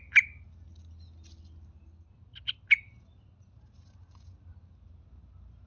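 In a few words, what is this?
bulbul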